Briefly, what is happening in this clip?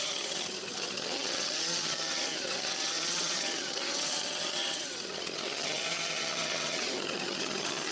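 Two-stroke chainsaw carving into a log. Its engine pitch rises and falls over and over as the throttle is opened, the chain bites into the wood, and the throttle is eased off again.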